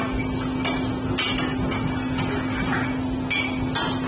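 Irregular sharp knocks and clicks, about six of them, the loudest near the end, over a steady low hum.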